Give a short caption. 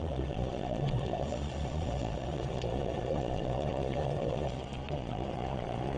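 Scuba diver's exhaled bubbles burbling out of the regulator underwater, a steady, muffled bubbling.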